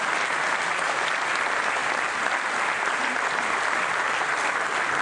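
Audience applauding, a steady, loud clapping throughout.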